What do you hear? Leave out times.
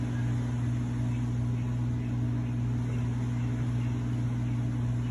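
A steady low hum runs throughout.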